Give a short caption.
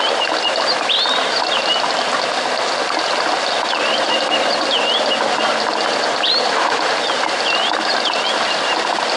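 Steady rain pattering on water and ground, with scattered sharp drip ticks and many short, high chirps repeating throughout.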